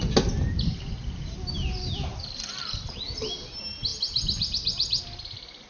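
Small birds chirping and twittering with short sliding notes, and a fast trill about four seconds in. A sharp knock comes just after the start, over a low rumble that fades near the end.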